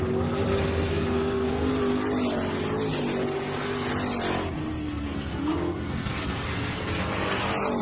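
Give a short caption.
Several pure stock dirt-track race cars' engines running laps, the pitch rising and falling as the cars go around the oval.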